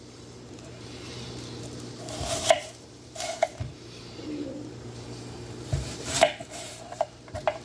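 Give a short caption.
Kitchen knife slicing apple pieces on a wooden cutting board: irregular sharp knocks of the blade hitting the board, often two in quick succession, with pauses between.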